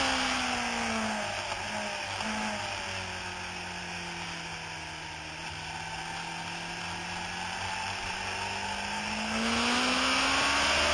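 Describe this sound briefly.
Sport motorcycle's engine at track pace heard from onboard, with heavy wind rush.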